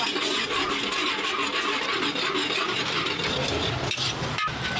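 Metal ladle stirring and scraping in a steel wok as liquid sizzles in it, with a steady frying hiss and small scrapes throughout and a couple of sharper clinks near the end.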